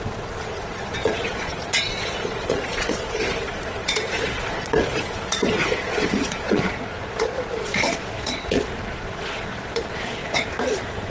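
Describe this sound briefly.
Metal slotted spoon stirring diced potatoes in a steel pot, with irregular clinks and knocks of spoon on pot over a faint sizzle of the potatoes frying in hot oil.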